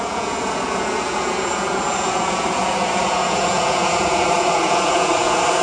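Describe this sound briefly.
Turbine engine of a radio-controlled scale L-39 Albatros jet making a low pass.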